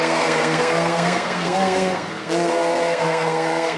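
Rally car engine held at high revs under hard driving, with short breaks in the note about one and a half and two and a half seconds in, and a gear change near the end.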